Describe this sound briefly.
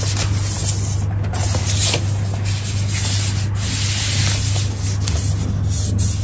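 Hands lifting a wrapped MacBook Air out of its cardboard box and handling it: a continuous papery rubbing and scraping of the protective wrap and box, with a few light knocks.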